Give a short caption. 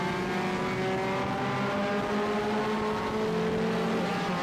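Race car engine heard from inside the cabin, running hard at racing speed.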